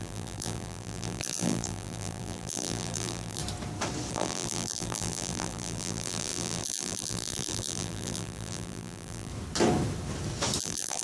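Hands moving over a cotton shirt on a child's back: scattered rustles and light clicks with clinking of a metal watch band. About nine and a half seconds in, dull thumps as a fist strikes the other hand laid over the flank, percussion to check for kidney tenderness.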